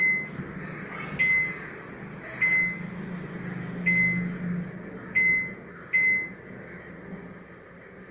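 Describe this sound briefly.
IFB Eva Aqua VX front-loading washing machine's control panel beeping as its program selector knob is turned.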